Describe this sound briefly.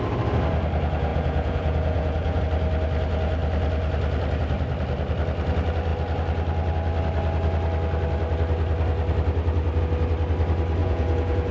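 Ex-Southern Pacific diesel-electric locomotive running with a steady low engine drone as it rolls past on yard track.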